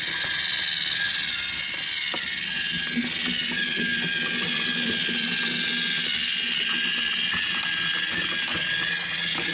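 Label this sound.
small motor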